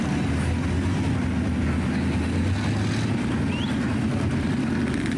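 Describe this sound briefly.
Engine of a huge lifted mud truck on giant tyres running steadily and loudly as it creeps forward, a low, continuous engine note.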